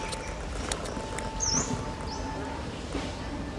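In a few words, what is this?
bird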